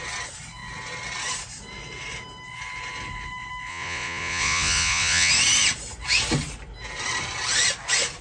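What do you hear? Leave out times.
Small electric motor and gearbox of a 1/24-scale RC crawler whining under throttle as its tires spin and scrabble on rock.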